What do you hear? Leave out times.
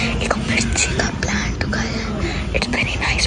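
Whispering by a person close to the microphone, with a few small clicks mixed in.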